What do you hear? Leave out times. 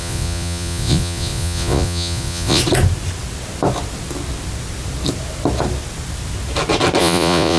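A metal fishing-lure blade being sanded by hand with sandpaper, in rapid back-and-forth scraping strokes.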